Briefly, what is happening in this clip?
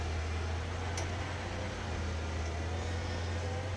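Off-road vehicle's engine running under load as it crawls up wet slickrock, its pitch rising and falling with the throttle.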